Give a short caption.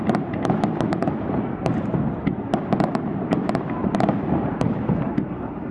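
Fireworks display.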